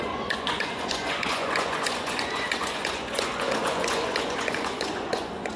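An irregular run of sharp taps and clicks, several a second, over the steady murmur of a hall.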